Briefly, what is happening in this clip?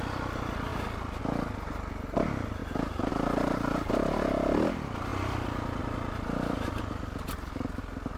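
A 2022 Yamaha YZ450F's four-stroke single-cylinder engine running under constant throttle changes while the dirt bike is ridden, its revs rising and falling.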